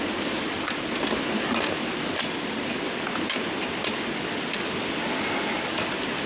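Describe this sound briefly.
ENGWE Engine Pro folding e-bike being unfolded: a series of sharp metal clicks and clunks, about nine spread out, as the frame hinge swings shut and the folding clamps and latches are snapped closed.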